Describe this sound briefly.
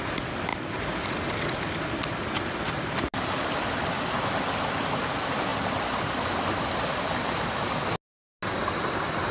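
Stream water rushing steadily.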